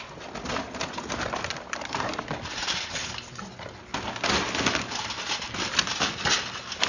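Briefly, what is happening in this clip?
Dry dog kibble rattling as it is poured from a bag, with dogs eating and jostling at the food.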